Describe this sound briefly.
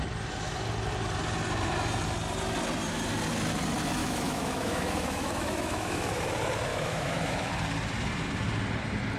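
AH-64D Apache Longbow attack helicopter flying low overhead: loud, continuous rotor and twin turboshaft engine noise.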